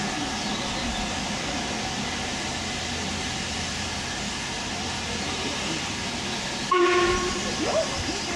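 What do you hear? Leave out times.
Stanier 8F 2-8-0 steam locomotive standing with a steady hiss of escaping steam.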